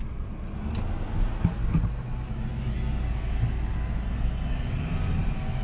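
Tow truck engine running with a steady low hum, heard from inside the cab. A couple of sharp clicks at the start and again about half a second in.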